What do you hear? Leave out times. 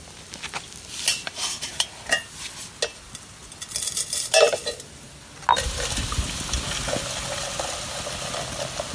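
Scattered clinks, taps and knocks of cookware and utensils being handled during cooking.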